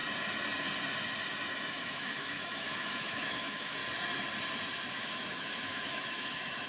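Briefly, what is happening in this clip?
Steady jet aircraft noise.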